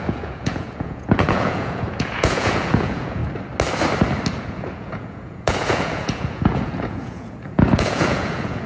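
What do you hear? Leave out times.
Aerial fireworks going off in quick succession.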